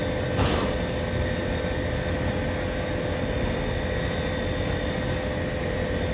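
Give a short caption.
Steady noise of a building fire being fought: a constant engine-like drone with held tones, and a scattering of sharp cracks and clinks of breaking glass and falling debris.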